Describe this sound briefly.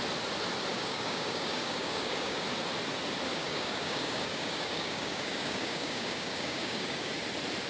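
Wide tiered waterfalls cascading over rock ledges into a pool: a steady, even rush of falling water.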